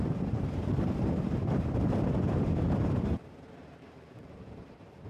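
Strong wind buffeting the microphone on a ship's deck at sea: a loud, low rumbling rush that cuts off abruptly about three and a half seconds in, leaving a quieter rush of wind and sea.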